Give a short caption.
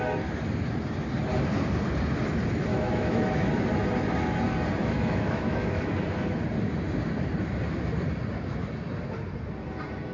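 A CSX GP40-2 diesel locomotive sounds its horn in several blasts.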